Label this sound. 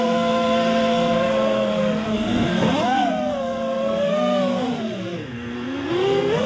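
quadcopter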